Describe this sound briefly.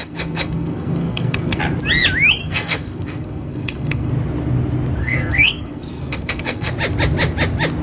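Indian ringneck parakeet whistling: several short rising whistles.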